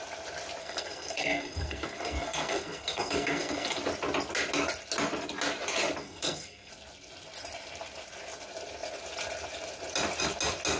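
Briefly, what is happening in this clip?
Steel ladle stirring in an aluminium pressure cooker, clinking and scraping against the pot's sides as cubed potatoes are tipped in from a steel bowl. The clinks come in irregular clusters.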